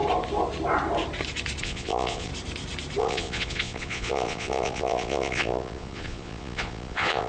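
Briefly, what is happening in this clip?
A dog yapping in short bursts, some in quick clusters, over the scratchy rubbing of mud-caked motor parts being handled.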